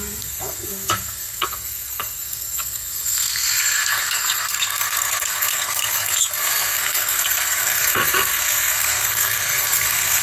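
Food sizzling in a frying pan, with a utensil clicking and scraping against the pan as it is stirred; the sizzle grows louder about three and a half seconds in, with a run of sharp clicks.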